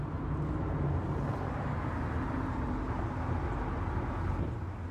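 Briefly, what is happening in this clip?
A2 heritage tram running on its rails, heard from aboard: a steady rumble of wheels and motor through a curve.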